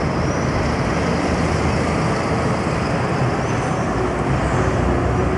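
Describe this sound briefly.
Steady city road traffic: a continuous wash of vehicle engines and tyres.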